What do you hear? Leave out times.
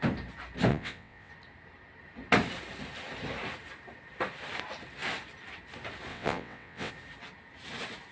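A baby monkey scrambling over a large plush teddy bear.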